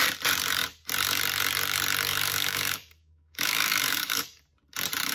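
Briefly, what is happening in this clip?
Cordless 1/4-inch impact driver with a 9/16 socket hammering on dry axle-end nuts in about six short bursts with brief pauses between. The nuts are being run in and out a little at a time to cut dirt out of the threads rather than run straight off.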